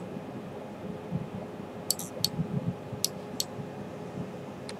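Computer mouse buttons clicking: about eight faint, sharp clicks spaced unevenly, some in quick pairs.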